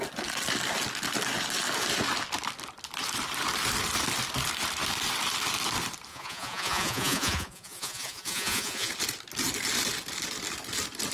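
Bubble-wrap packaging crinkling and rustling as it is handled and pulled off a camera lens, stopping briefly several times.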